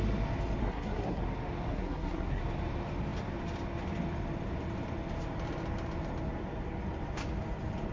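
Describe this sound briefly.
Cabin sound of a Scania Citywide diesel-electric hybrid city bus under way, heard from the rear seats.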